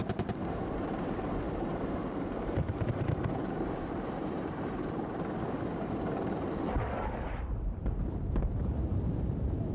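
Two short bursts of rapid automatic cannon fire from an AH-64 Apache's 30 mm chain gun, one at the start and one about two and a half seconds in, over a steady rumble. A few separate heavy booms follow between about six and a half and eight and a half seconds in.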